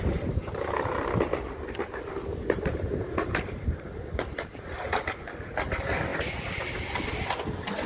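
Street ambience heard while walking on a concrete sidewalk: irregular footstep and handling clicks over a low rumble of wind on the microphone, with road traffic in the background.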